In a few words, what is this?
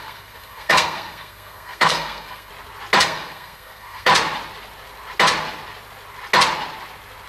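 knocks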